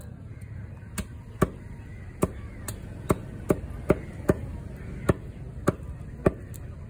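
Heavy cleaver chopping through chicken pieces onto a wooden log chopping block: a quick, uneven run of sharp chops, about two a second.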